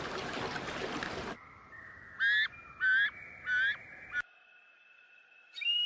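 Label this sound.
birds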